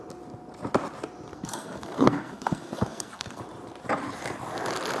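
A cardboard shipping box being cut and opened by hand, with several sharp taps and knocks as the scissors and flaps are handled, then a plastic bag of frozen vegetables rustling inside from about four seconds in.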